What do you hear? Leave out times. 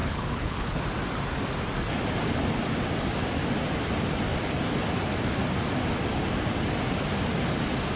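Waterfall: a steady, loud rush of falling water.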